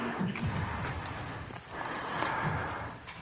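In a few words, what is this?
book pages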